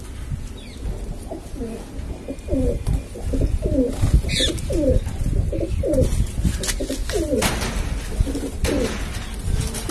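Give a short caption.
Domestic high-flying pigeons cooing, many short low coos following one another, with a few brief noisy sounds.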